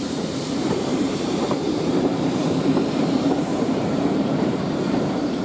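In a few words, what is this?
steam train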